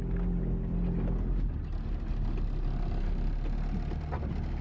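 Honda B16A four-cylinder engine running, with a steady engine note for about the first second and a half, then a low rumble with a few light clicks.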